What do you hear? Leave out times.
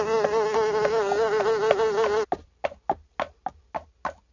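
Housefly buzzing, a wavering hum that first runs steadily with one short break.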